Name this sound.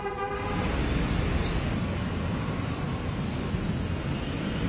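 car horn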